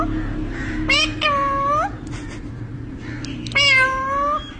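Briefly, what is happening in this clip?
Rose-ringed parakeet vocalising.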